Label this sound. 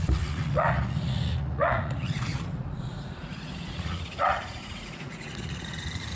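dog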